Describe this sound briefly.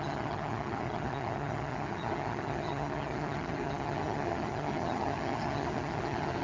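Steady outdoor background noise.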